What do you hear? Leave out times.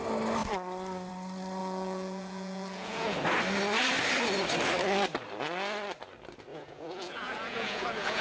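Rally cars at full stage pace, one after another. Their turbocharged four-cylinder engines rev up and down through gear changes, with a few stretches held at steady high revs.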